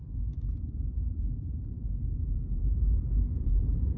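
Steady low rumble of a car driving, the engine and road noise heard from inside the cabin.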